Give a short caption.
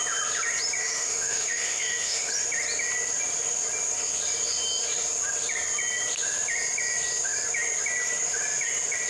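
Tropical forest insect chorus.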